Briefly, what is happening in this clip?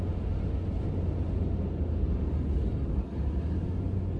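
Car driving at speed: a steady low road and engine rumble.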